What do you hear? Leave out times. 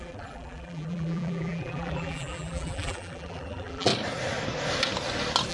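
Busy street ambience.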